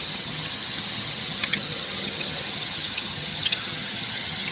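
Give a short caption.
Strands of chickpea-flour dough deep-frying in hot oil: a steady sizzle with sharp crackles and pops.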